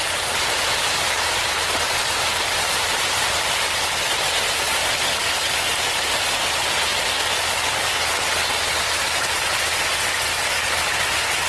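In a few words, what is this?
frying meat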